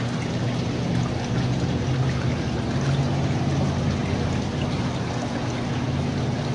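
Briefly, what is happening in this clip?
Water trickling steadily into a koi pond, with a low steady hum underneath.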